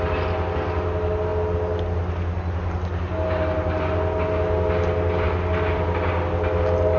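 Diesel locomotive air horn sounding a chord: one blast about two seconds long, then a longer one starting about three seconds in. Underneath runs the steady rumble of a freight train of autorack cars rolling past.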